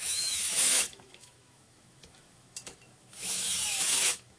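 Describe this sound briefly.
Cordless drill-driver, clutch set to torque 10, driving the housing screws back into a demolition hammer's gear housing.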